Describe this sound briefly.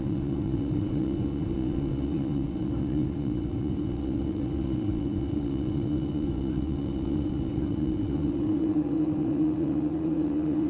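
Boeing 737-300's CFM56-3 turbofan engines heard from the cabin over the wing during the climb after takeoff: a steady loud drone with a strong low hum.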